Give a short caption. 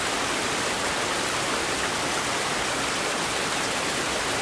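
Fast, high river rushing through whitewater rapids and over a low fall: a steady, unbroken rush of water.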